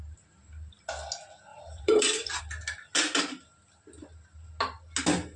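Metal kitchen utensils and pots clinking and clattering against each other in a few sharp knocks, the loudest about one and a half, two and a half and four and a half seconds in.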